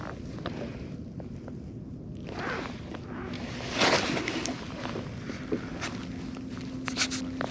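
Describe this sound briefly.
Several short rasping scrapes and rustles of handling noise from a fishing rod, reel and dry-suit fabric.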